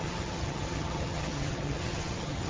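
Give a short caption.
Outboard-powered center-console boat running fast across open water: a steady engine drone under loud rushing wind and water noise.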